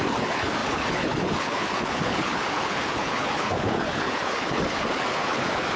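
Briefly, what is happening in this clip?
Steady rush of white water pouring over a river weir and churning in the stopper wave below it.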